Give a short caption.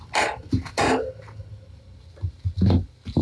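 A mother cat and her kittens playing rough: irregular thumps, scuffles and scrabbling paws as they pounce and chase.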